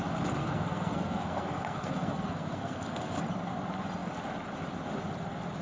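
Road traffic crossing the rails at low speed: a pickup truck and motorcycles running past with a steady low engine rumble that eases off slightly toward the end.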